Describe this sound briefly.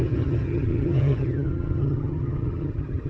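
Honda CBR600 inline-four engine heard from inside the rider's helmet at low speed.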